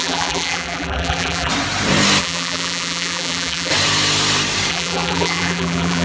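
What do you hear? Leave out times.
Vibratory bowl feeders of an automatic screw packing machine running: a steady low hum under the dense metallic rattle and chatter of screws shaken along the steel bowls and chutes, with scattered sharp clicks. The rattle swells and fades several times.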